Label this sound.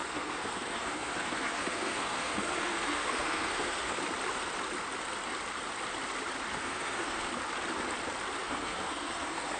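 waterfall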